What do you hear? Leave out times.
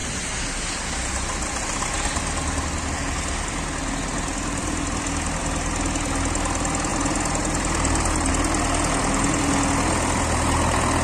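Diesel tractor with a front snow blade working close by.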